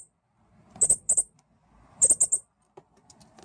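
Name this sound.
northern cardinal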